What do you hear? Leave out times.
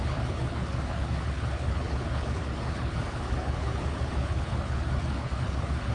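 Steady low engine-like rumble under a constant outdoor hiss.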